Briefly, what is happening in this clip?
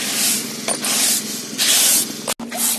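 Sesame seeds rattling and swishing on a woven bamboo winnowing tray, shaken and tossed in quick repeated strokes to winnow out grit and dust. After a brief lull, the strokes give way to a steadier rustle of seeds being worked across the tray by hand.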